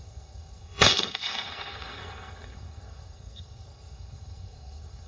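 A single suppressed rifle shot about a second in: a 16-inch-barrelled MI-15F AR-15 fitted with a Griffin Optimus suppressor, firing Fiocchi 55-grain .223. The shot is followed by its echo rolling away across the range for over a second.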